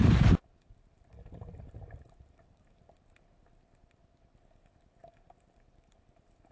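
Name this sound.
waves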